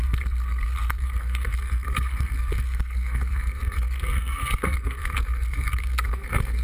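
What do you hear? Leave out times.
Wind buffeting the microphone of a handlebar-mounted camera on a mountain bike riding downhill, a steady heavy rumble, with frequent small knocks and rattles from the bike jolting over rough ground.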